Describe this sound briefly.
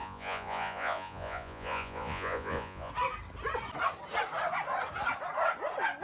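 A pack of shelter dogs barking and yipping together, a constant chorus of overlapping barks.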